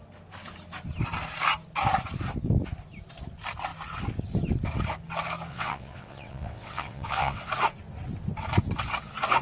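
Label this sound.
trowel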